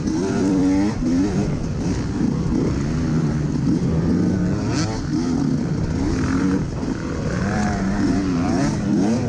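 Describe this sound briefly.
Dirt bike engine running on a trail ride, heard from the bike itself, revving up and dropping back again and again as the rider works the throttle and gears.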